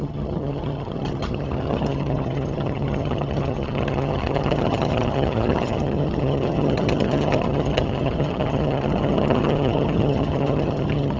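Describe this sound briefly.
Mountain bike rolling fast downhill on a dirt and gravel road: a continuous rumble of tyres on loose ground with the bike rattling.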